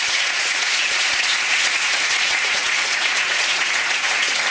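An audience applauding steadily, the clapping starting all at once just as a speech ends.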